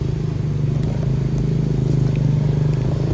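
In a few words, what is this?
engine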